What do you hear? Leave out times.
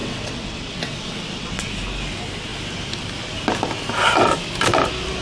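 A few light knocks of a wooden spatula and a ceramic plate as a folded dosa is lifted off a nonstick pan onto the plate.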